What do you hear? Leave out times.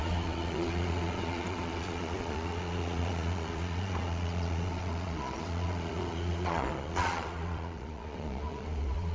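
Heavy vehicle engine running at low revs with a steady deep rumble and hum.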